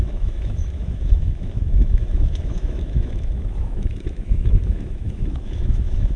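Wind buffeting the microphone during a mountain-bike ride over a rough trail, a loud uneven rumble with a few sharp knocks and rattles from the bike.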